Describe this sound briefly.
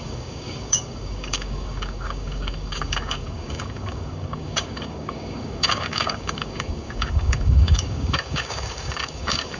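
Irregular small metal clicks and clinks of the steel gearbox gears and shafts of a Suzuki RM85 engine being handled and fitted into the crankcase during a rebuild, with a couple of dull low bumps.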